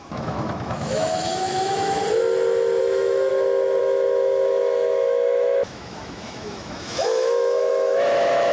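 Steam traction engine's whistle blowing a chord of several tones. A rush of steam hiss comes first and the whistle sounds about half a second in, holding for about four and a half seconds before cutting off abruptly. It sounds again about six and a half seconds in and carries on.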